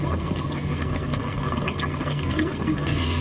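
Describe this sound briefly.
Chicken korma bubbling and simmering in an open aluminium pressure cooker as its water cooks off, over a steady low hum.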